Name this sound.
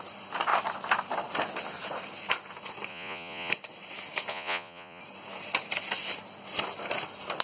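paper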